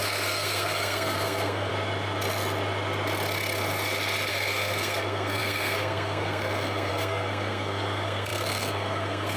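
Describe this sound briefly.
Wood lathe turning a wooden spindle while a hand-held flat chisel scrapes and cuts it.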